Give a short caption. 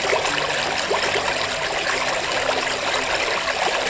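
Steady sound of running water, even and unbroken.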